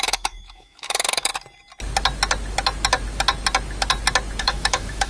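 Two short bursts of bell ringing, then from about two seconds in a clock ticking quickly and steadily, several ticks a second.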